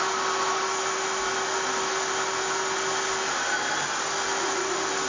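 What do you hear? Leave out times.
Vacuum cleaner running steadily: a rush of air over a steady motor hum.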